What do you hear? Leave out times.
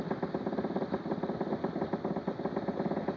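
Railroad motor cars' two-stroke gasoline engines idling, a fast, steady run of firing knocks.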